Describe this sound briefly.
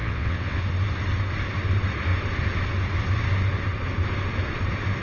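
Wind buffeting the microphone and skis hissing over groomed snow during a fast downhill ski run, with a low rumble and a hiss.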